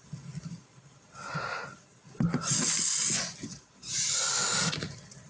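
Madagascar hissing cockroaches hissing as they are disturbed: two breathy hisses of about a second each, the first right after a sharp knock of bark being moved, with a fainter hiss before them.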